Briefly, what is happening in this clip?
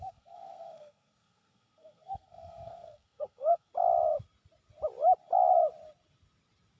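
Spotted dove (tekukur) cooing.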